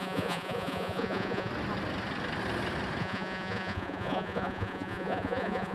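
Vehicle engines running as cars drive slowly up, a steady mechanical noise, with men's voices calling out over it from about four seconds in.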